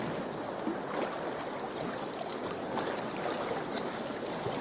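Sea water sloshing and washing around a sea kayak's hull, a steady rush with small splashes scattered through it.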